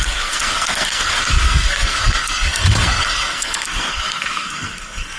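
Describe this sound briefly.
Outdoor swamp ambience.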